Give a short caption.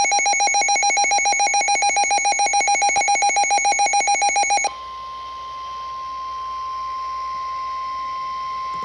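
Midland handheld NOAA weather radio sounding its alert.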